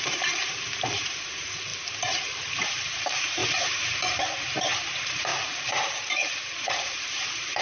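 Metal spoon stirring a dry mix of chopped jackfruit and grated coconut in a pan, scraping and clicking against the pan about once or twice a second, over a steady low sizzle from the hot coconut oil.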